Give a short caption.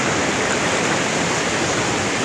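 Floodwater flowing with a steady rush.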